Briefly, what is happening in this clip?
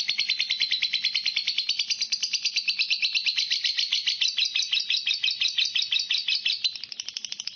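Lovebird giving a long ngekek.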